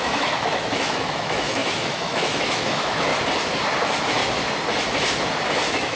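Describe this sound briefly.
A long freight train passing at speed: a steady hum as the electric locomotive approaches.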